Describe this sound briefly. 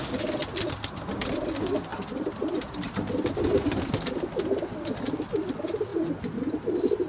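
Homing pigeons cooing in their loft, a run of low, wavering coos, with rustling and small clicks mixed in throughout.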